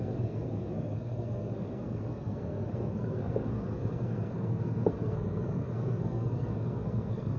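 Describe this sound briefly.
Inside a Nottingham Express Transit Alstom Citadis tram on the move: a steady low rumble of wheels on rail.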